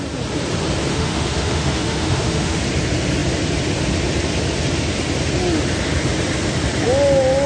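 Steady rush of a small waterfall pouring into a rocky pool. Near the end a person's drawn-out, wavering call rises over the water noise.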